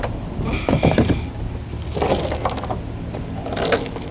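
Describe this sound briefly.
3/8-inch BBB anchor chain and rope rode being handled on wooden dock boards: scattered clinks and knocks of chain links.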